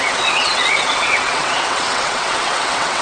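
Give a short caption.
Steady rain falling, a constant hiss.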